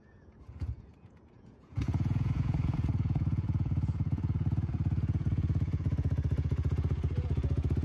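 A Honda quad bike's single-cylinder engine starting: a brief sound about a second in, then the engine catches about two seconds in and idles loudly with a fast, even putter.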